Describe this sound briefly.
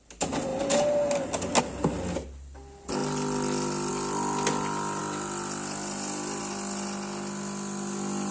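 Jura Impressa A5 bean-to-cup coffee machine working through a brew cycle.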